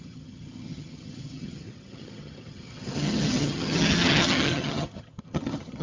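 Wind noise on the microphone, then a louder scraping rush of a snowboard sliding over snow up to the camera about three seconds in, followed by a few short knocks as the rider settles onto the snow.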